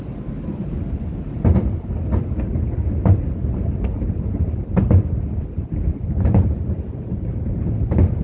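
Aerial firework shells bursting: a string of sharp bangs at irregular intervals, beginning about one and a half seconds in, over a low continuous rumble.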